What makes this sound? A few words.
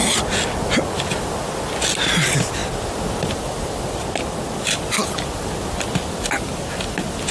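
sound effects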